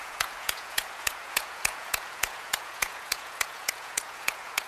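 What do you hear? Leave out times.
Audience applauding.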